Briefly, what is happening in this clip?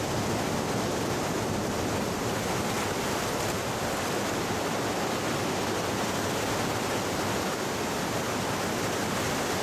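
Ocean surf breaking and washing among the shore boulders: a steady, loud rush of white water.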